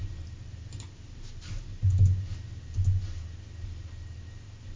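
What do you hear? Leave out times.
A few faint, scattered clicks of computer keys being pressed while code is edited, with a couple of soft low thuds between them.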